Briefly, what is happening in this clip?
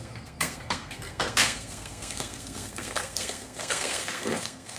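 Plastic shipping mailer and its inner wrapping crinkling and rustling in irregular crackly bursts as a boxed TV box is tugged and slid out of the bag.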